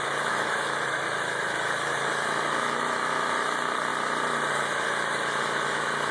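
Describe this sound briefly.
Briggs & Stratton 650 Series single-cylinder lawnmower engine running steadily on propane fed through a ball valve into its carburetor.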